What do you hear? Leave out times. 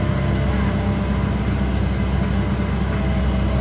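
Komatsu PC195LC excavator's diesel engine running steadily under digging work.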